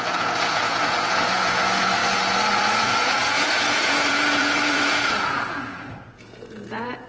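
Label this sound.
blender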